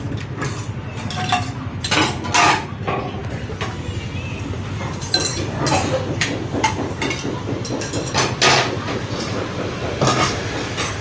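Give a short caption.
Plates and cutlery clinking and clattering as dishes are handled on a table, in irregular sharp knocks, over a low steady hum.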